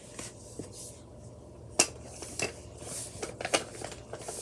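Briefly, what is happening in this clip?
Hands handling small objects close to the microphone: a string of separate sharp clicks and taps, with soft scratchy rustling in between.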